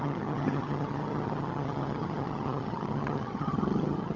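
Motorbike engine running on the move, with wind and road noise on the microphone; it gets louder briefly near the end, then the sound cuts off abruptly.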